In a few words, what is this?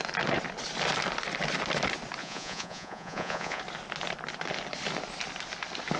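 stuff sack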